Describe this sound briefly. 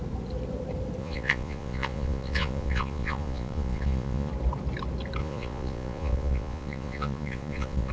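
Opossum chewing dry food from a dish.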